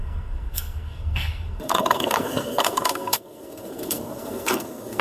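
Small metal hand tools and rivet hardware being handled, with clusters of sharp clicks and rattles starting about two seconds in, after a low steady rumble.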